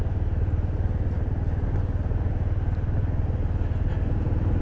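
Motorcycle engine running steadily while riding, with a fast, even pulse and no change in pace.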